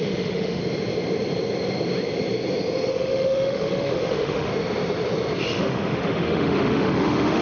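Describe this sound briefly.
F-15 Eagle's Pratt & Whitney F100-PW-220 turbofan engines running with a steady high turbine whine.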